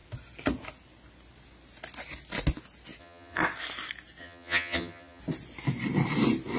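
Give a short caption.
Plastic trading-card pack wrappers crinkling and tearing as packs are handled and opened, with cards being set down: soft scattered rustles and clicks.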